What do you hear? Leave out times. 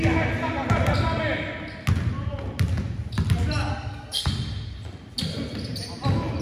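A basketball bouncing repeatedly on a wooden gym floor during a pickup game, mixed with players' voices calling out across the court.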